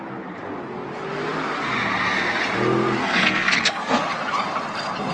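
Car tyres skidding on asphalt as a car slides out of control, over the running of car engines, with several sharp knocks about three and a half seconds in.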